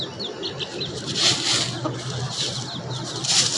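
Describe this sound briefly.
A hen dust-bathing in dry leaf litter, scuffling and flicking dirt.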